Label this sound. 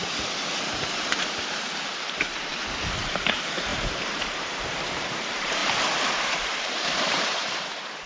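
lake waves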